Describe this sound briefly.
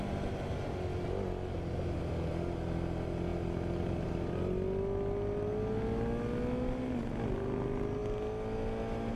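Kawasaki ZX-11's inline-four engine under way, its note rising as it pulls and dropping at each upshift several times.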